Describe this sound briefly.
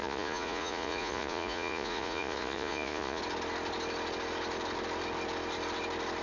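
YN30A two-stroke petrol rock drill running steadily under load while boring into rock.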